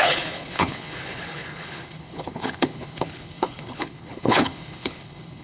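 Screwdriver knocking and scraping on the plastic locking ring of a VW Golf 5 fuel pump flange as the ring is worked loose: scattered sharp clicks and knocks, the loudest about four seconds in, over a low steady hum.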